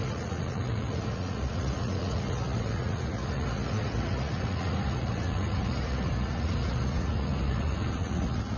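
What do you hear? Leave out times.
Combine harvester working in wheat with a tractor and chaser bin running alongside: a loud, steady machinery drone with a constant low hum.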